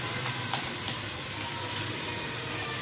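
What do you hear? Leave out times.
Spiced tomato-chilli masala sizzling steadily in hot ghee in a pan as boiled, mashed potatoes are added to it.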